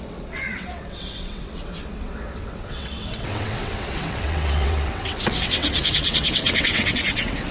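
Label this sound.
scrubbing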